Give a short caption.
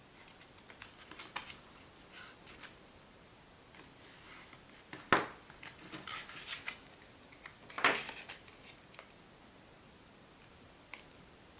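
Stiff paper being folded and creased by hand: irregular crackles and small clicks.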